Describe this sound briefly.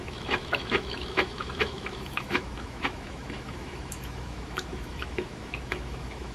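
Close-miked eating sounds of a person slurping and chewing pesto zucchini noodles.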